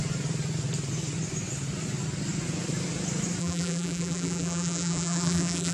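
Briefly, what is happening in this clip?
Steady low drone of an engine running, unchanging throughout.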